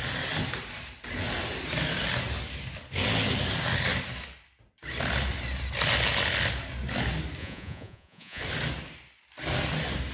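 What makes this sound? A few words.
RC toy car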